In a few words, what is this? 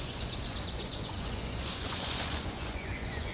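bird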